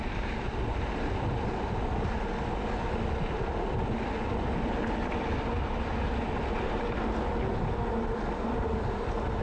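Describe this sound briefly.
Wind buffeting the microphone over the steady rattle and rolling noise of an enduro e-bike riding over a rough trail.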